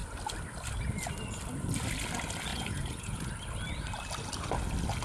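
Water trickling and splashing as muddy shoes are washed, with scattered small knocks and clicks.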